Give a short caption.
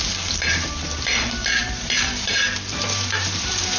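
Metal spoon scraping and knocking against a metal wok in repeated, irregular strokes while sliced ginger, garlic and green chillies fry in hot coconut oil, under a steady sizzle.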